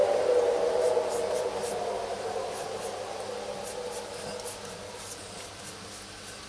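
Pastry brush bristles stroking water over a sheet of dry rice paper, a series of soft, irregular scratchy strokes that grow fainter toward the end.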